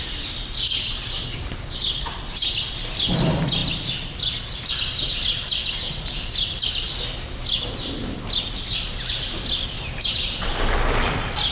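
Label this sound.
ambience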